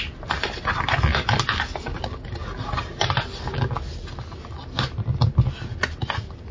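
Sheet of paper being folded by hand on a tabletop to form a paper airplane's wing: rustling and crinkling, with many short crisp ticks as fingers press and run along the crease.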